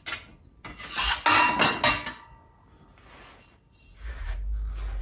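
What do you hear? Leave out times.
Metal parts clinking, rubbing and scraping as a metal line is bent and test-fitted. The line springs back after bending.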